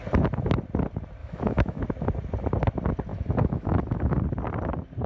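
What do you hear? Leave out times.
A 1990 Land Rover Defender drives over a rough gravel track. The engine and drivetrain give a steady low rumble under frequent knocks and rattles as the vehicle jolts over the stones and ruts.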